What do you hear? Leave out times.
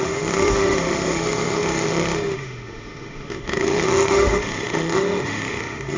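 Riding lawnmower's small engine running close by, its pitch rising and falling again and again as it is revved and let off while driving. A few low thumps come through.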